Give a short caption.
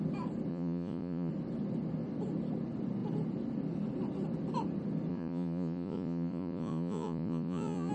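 Steady airliner cabin noise of an Airbus A321 in flight: an even, low rumble of engines and airflow.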